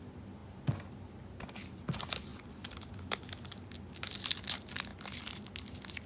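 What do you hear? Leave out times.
Foil wrappers of NBA Hoops trading card packs being handled, torn open and crinkled. This comes as several bursts of crackling.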